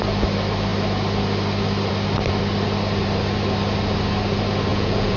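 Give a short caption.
Aquarium equipment running: a steady low hum with an even hiss, with a few brief clicks.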